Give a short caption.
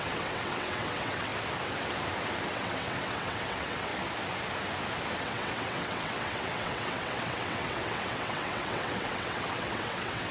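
Heavy rain falling steadily, an even hiss with no break and no thunder.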